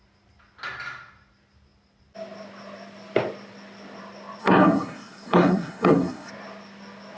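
A short soft rustle about half a second in, then over a faint steady hum four sharp knocks, the last three louder and coming in quick succession.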